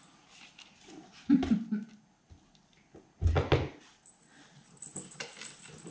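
A short low vocal sound about one and a half seconds in, then a loud thump with rustling as the woven seagrass basket top of a cat perch is handled and set onto its sisal-wrapped post, followed by softer rustling and small knocks.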